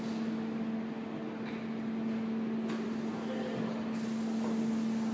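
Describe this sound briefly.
Steady electrical hum and hiss of a high-frequency PVC welding machine standing ready.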